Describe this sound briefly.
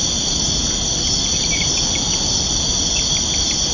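Insects trilling in a steady, high-pitched chorus that never lets up.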